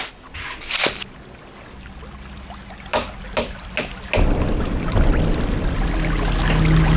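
Two soft swishes as a spoonful of powder goes into a steel bowl of flour, then four sharp clicks and a fizzing hiss of sparkling water that swells steadily toward the end.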